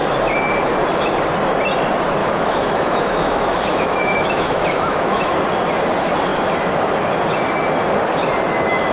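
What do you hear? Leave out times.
Tropical rainforest ambience: a loud, steady rushing noise.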